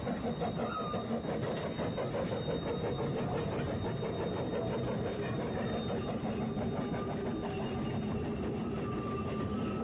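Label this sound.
steam locomotive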